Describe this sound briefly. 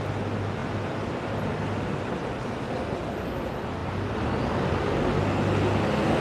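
City street traffic.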